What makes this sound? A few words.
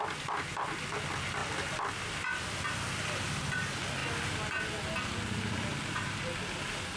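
stir-frying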